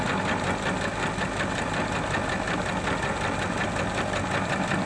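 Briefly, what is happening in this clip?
Domestic electric sewing machine running steadily, sewing a long straight gathering stitch through folded calico, its needle strokes in a fast, even rhythm.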